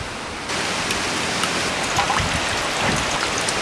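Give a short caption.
Coconut water trickling and splashing out of a pierced coconut into a steel bowl, with light scraping clicks from a knife tip digging into the coconut's eyes.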